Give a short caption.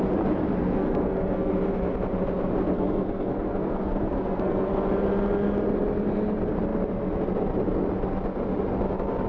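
Onboard sound of a Suzuki GSX-R750's inline-four engine cruising at highway speed with steady wind rush, among other sport bikes.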